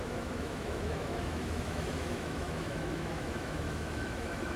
Medellin Metro Busy Frequent Walla FormatA
Ambience and walla from a Medellin's metro station with frequent trains passing by Ambisonics Format A. Recorded with Zoom H3-VR.